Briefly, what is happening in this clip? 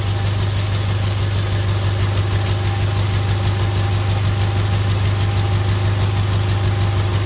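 1983 Honda Civic wagon's four-cylinder engine idling steadily, heard at the exhaust tailpipe as a low, even hum.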